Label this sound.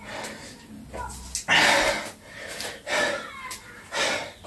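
breathing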